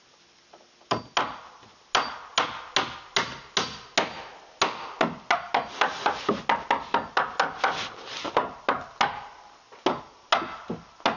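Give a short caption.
Hammer striking nails into wooden porch deck boards.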